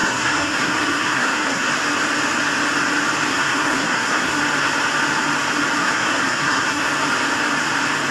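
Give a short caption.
Electric countertop blender running steadily at speed, blending carrot pulp in its jar.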